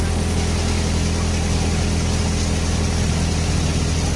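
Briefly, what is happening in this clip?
A tractor engine drives a three-fan multicrop thresher, running steadily with a low hum and an even rushing noise from the threshing drum and fans.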